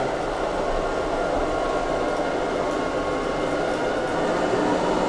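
LIECTROUX B3000 PLUS robot vacuum running over a wooden floor: its suction fan and brushes make a steady whirring hiss with a faint whine, holding level throughout.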